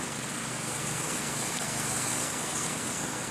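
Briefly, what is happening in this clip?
A motor running at a steady speed: a low, even hum with a wash of noise over it, no change in pace.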